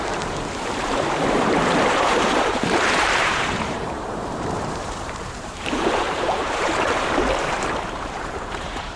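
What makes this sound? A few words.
water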